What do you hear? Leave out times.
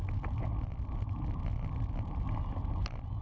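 Steady rush of wind and road noise on a handlebar-mounted camera on a road bike riding at race speed in a pack, with scattered short clicks from the bikes.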